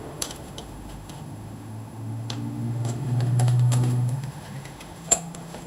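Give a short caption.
Scattered small clicks and taps of a hex screwdriver and small parts being handled while screws are driven into a plastic RC truck chassis during kit assembly.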